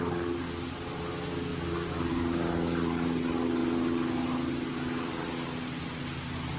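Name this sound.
engine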